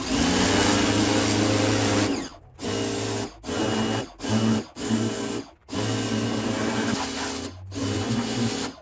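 Electric pressure washer running, its motor hum and the water jet hissing against an alloy wheel and tyre to blast off loose, flaking paint. It cuts out briefly and starts again several times.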